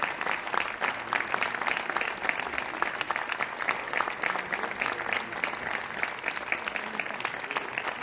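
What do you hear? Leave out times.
Audience applauding steadily, a dense even clapping that holds without a break.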